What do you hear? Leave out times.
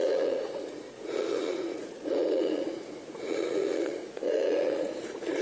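A person breathing hard close to the microphone.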